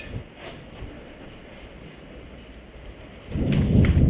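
Movement noise on a body-worn action camera: a click at the start, then about three and a half seconds in a loud low rumble with a sharp knock, lasting about a second, as the wearer turns and moves quickly.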